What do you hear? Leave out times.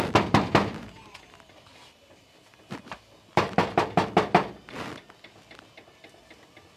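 A fist knocking hard on a door: a fast run of about ten knocks, a short pause.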